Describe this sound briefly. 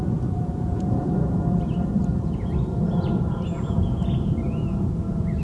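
Small birds chirping repeatedly, with a steady low rumble on the microphone underneath.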